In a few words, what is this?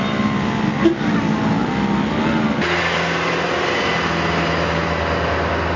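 vehicle engine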